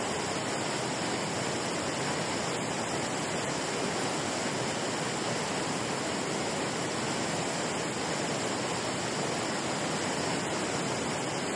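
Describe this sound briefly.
Water rushing steadily down a concrete weir spillway, a loud, unbroken roar of white water.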